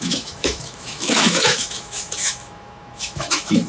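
Styrofoam shipping-cooler lid squeaking and scraping as it is worked loose and lifted out of a cardboard box, with rustling of the packing; loudest about one and a half seconds in.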